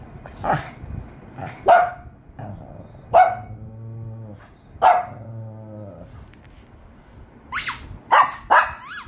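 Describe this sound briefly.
Small Shih Tzu-type dogs barking excitedly in quick runs of short, sharp barks at a hand moving under a blanket.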